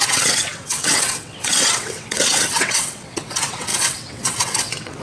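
Irregular clicks and scrapes of metal bottle caps and wet gravel handled by hand as the caps are set in a line in shallow water, thinning out near the end.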